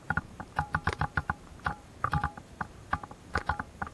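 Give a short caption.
Footsteps on a narrow wooden plank boardwalk: irregular hollow clacking knocks as the loose boards are stepped on and knock together.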